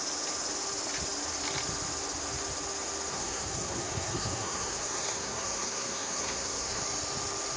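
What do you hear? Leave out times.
Steady, high-pitched insect chorus, a continuous even drone with no pauses.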